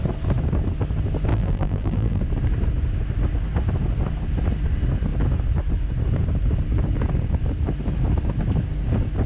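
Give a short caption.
Heavy wind buffeting on the microphone over the steady drone of a Mariner outboard motor running at cruising speed, with the rush of water from the hull and wake.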